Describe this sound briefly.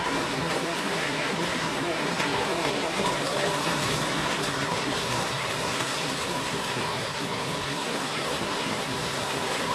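Single paper straw packing machine running steadily, its rollers feeding the wrapping paper strip: a loud, even mechanical whir with a fast, regular beat and a few steady tones.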